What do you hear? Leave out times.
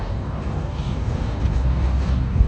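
Outdoor backyard ambience: a steady low rumble with faint, short high chirps scattered through it.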